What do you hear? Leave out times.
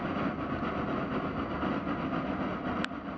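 Geared steam locomotive working past at close range, its exhaust chuffing steadily under load along with the running noise of the engine and train.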